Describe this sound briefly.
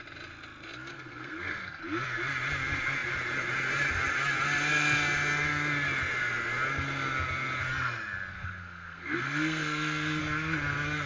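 Yamaha Blaster 200 quad's two-stroke single-cylinder engine under way. The engine pitch climbs and falls as the rider shifts and eases off.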